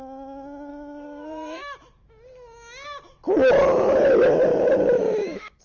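A woman holds one long, slowly rising word for about two seconds. Then a loud wailing baby cry cuts in for about two seconds and stops sharply at a shouted 'Quiet!'.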